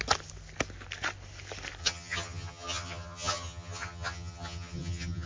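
Footsteps of hard-soled dress shoes on dry, loose gravel and dirt, at a steady walking pace of about two steps a second.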